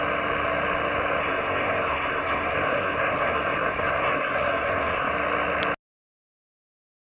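Steady hiss and static from an HF shortwave receiver on an open channel with no transmission, carrying a faint constant low tone. It cuts off abruptly about five and a half seconds in.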